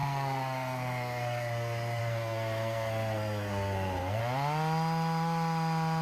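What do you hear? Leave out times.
Stihl 041G gear-drive two-stroke chainsaw pull-started.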